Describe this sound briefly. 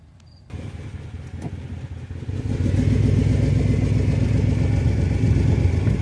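A motor vehicle's engine running.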